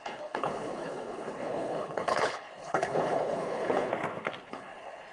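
Skateboard rolling on a mini ramp, with the wheels' steady roll broken by several sharp clacks of the board; the loudest clack comes a little before the middle.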